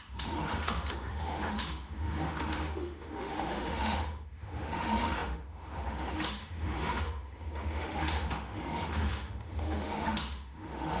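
Small electric motor and plastic gearbox of a toy RC car whirring as it drives, the whirr swelling and dropping away in short spurts as the car starts, stops and changes direction.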